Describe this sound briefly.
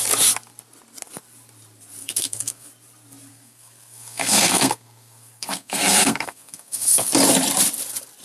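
Irregular rustling, scraping and rattling of notebooks, papers and pencils being handled and put away in a box and holder.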